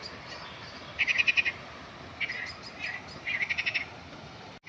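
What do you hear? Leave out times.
A chorus of frogs calling from a pond.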